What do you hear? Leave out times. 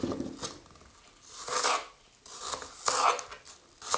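A knife and peeler working an apple.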